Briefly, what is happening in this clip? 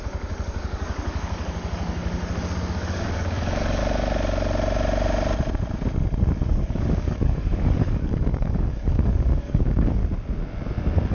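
BMW G650GS single-cylinder motorcycle engine pulling away from a stop and accelerating.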